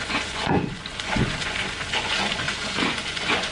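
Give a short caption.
Melted mozzarella sizzling and crackling on a hot electric griddle as a wooden spoon and a spatula stir it.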